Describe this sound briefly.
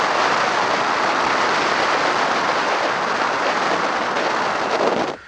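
Wind rushing over a helmet-mounted action camera's microphone while riding a motorcycle.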